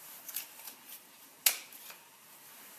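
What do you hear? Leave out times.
Irregular clicks and metallic clinks of a hand tool and parts being handled on a VW 1.4 16-valve engine's top end as the ignition coils come off, with a few louder knocks among them.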